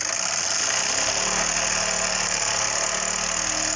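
Wilesco D101 toy steam engine running fast and steadily, a rapid chuff over a steam hiss, while its retrofitted aquarium-type regulating valve is worked by hand. A steady hum joins about a second in.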